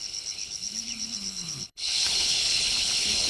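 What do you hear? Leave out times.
Insects chirping in a fast, even high trill.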